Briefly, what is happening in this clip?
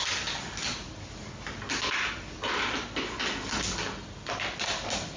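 A margarine bar's paper wrapper being peeled and crinkled by hand, in irregular crackling rustles throughout.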